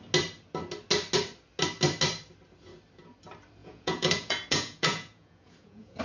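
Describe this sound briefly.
Kitchen utensil knocking and clinking against a bowl, in several quick clusters of sharp taps with short pauses between.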